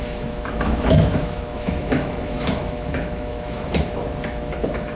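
Scattered faint clicks and knocks, the loudest about a second in and another near the end, from the steel carabiners and S-type load cell of a bow scale shifting and clinking as a bow is drawn and let down, over a faint steady hum.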